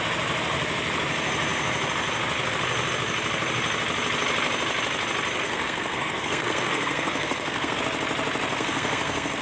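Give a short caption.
Stationary single-cylinder diesel engine that drives a soybean grinder, running steadily at a constant speed.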